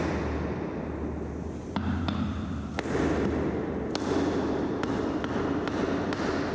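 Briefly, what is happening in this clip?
Hammer blows on a wooden block held against the crossbar of an old oak wine barrel's head door, knocking it loose to open the barrel.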